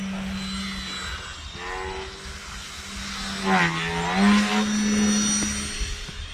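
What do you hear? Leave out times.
Motor and propeller of a 32-inch Edge 540 electric RC 3D plane droning in flight, its pitch shifting with throttle.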